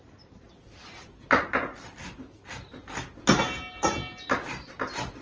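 Kitchen knife chopping walnuts on a wooden cutting board: a run of sharp, irregular chops about three a second, starting a second in.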